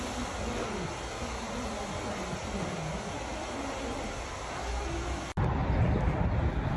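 Steady rushing noise with faint voices in the background. About five and a half seconds in it cuts abruptly to wind buffeting the microphone over a low rumble of street traffic.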